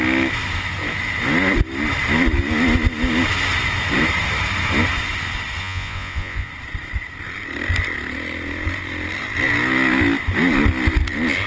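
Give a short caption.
Honda CRF450R's single-cylinder four-stroke engine revving up and falling back over and over as the rider opens and rolls off the throttle around the track.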